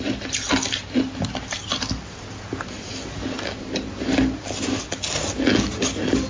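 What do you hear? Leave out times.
Close-up crunching of powdery white ice being chewed, in many quick, irregular crunches, along with a metal spoon scooping and scraping the ice in a stainless steel pot.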